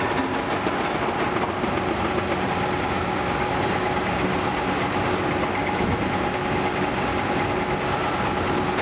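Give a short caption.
Caterpillar 330D L excavator's C9 diesel engine running under load as it digs and swings, a steady, loud mechanical din with a fast rhythmic chatter and a few steady whining tones over it.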